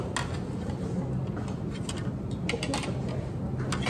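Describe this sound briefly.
Spoons and plates clinking during a meal: a dozen or so sharp, short clinks, some in quick clusters, over a steady low hum of room noise.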